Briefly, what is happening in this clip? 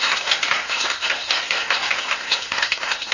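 A small seated audience applauding: many hands clapping densely and irregularly at a steady level.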